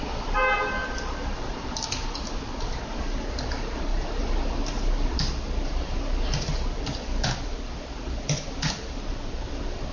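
Irregular clicks of typing on a computer keyboard over a steady low hum, with a brief pitched tone just under a second in.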